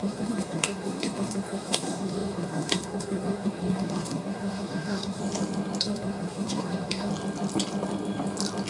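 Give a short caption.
Eating with the hands from steel plates: many small clicks of fingers working rice and curry against the metal, along with chewing. Underneath runs a steady hum and hiss, like a running tap or an appliance.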